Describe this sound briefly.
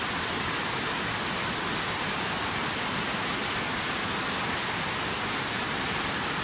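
Fast whitewater mountain river rushing steadily over rocks, an even noise with no rhythm.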